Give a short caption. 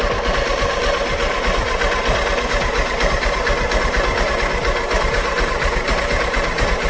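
Single-cylinder, air-cooled, carburetted motorcycle engine idling steadily, running with its air suction valve disabled and the valve's pipes blocked.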